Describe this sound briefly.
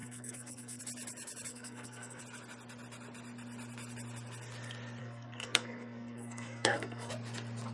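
Prismacolor felt-tip marker strokes scratching on paper.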